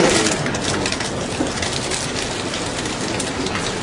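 Felt-tip marker squeaking and tapping in short strokes on a whiteboard as figures are written, over a steady hiss of room noise. A single loud knock comes right at the start and dies away within half a second.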